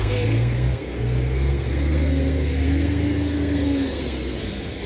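Heavy diesel engine running loudly, its pitch rising a little in the middle and easing off toward the end.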